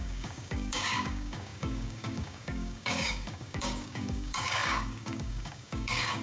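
A metal spatula scrapes across a flat tawa griddle as chicken pieces are stirred and turned, with the chicken sizzling throughout. Several sharp scrapes stand out at uneven intervals.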